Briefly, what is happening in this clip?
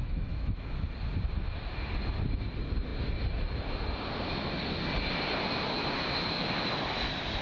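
Airbus A400M Atlas flying low, its four TP400 turboprop engines with eight-bladed propellers running at a steady drone.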